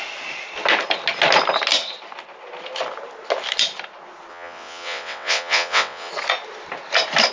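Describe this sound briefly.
Stihl MS 462 C chainsaw's recoil starter being tried out by hand after a new cord and grip were fitted.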